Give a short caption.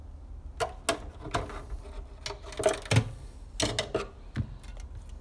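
Plastic and metal parts of a CRT television clattering as the set is handled and taken apart, a run of scattered clicks and knocks after a short gap of silence.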